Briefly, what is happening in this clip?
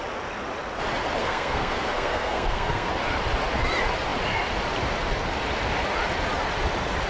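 Red Sea waves washing over shoreline rocks.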